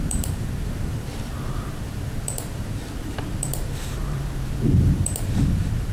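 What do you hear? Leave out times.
Computer mouse clicking.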